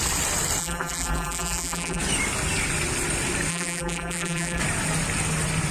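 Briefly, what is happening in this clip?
Steady splashing hiss of water from a garden pool fountain, with faint voices of visitors.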